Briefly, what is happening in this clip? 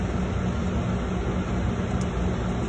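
Steady low rumble and constant hum of commercial kitchen equipment running beside a flat-top griddle.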